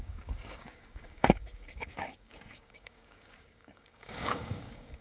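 Metal spade working stony soil: one sharp strike of the blade about one and a half seconds in, a few lighter knocks, then a spadeful of dirt thrown and scattering with a short rushing hiss near the end.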